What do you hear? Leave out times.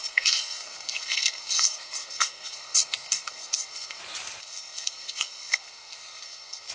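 Origami paper being handled and folded by hand: irregular rustling and crackling of the sheet, with scattered sharp crackles as it is pressed and creased.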